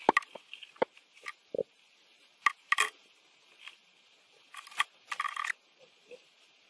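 A hot glue gun and small parts being handled: a string of sharp clicks and taps, some brief scrapes, and a short squeak about two seconds in.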